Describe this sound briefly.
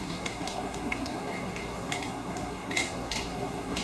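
Small metal parts of a shower-door bar-support fitting clicking and clinking as they are taken apart by hand, in scattered light clicks over a low steady hum.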